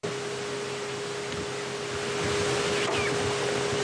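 A steady single-pitched hum over a background hiss, with a brief cut-out of the sound just after the start and one short rising chirp about three seconds in.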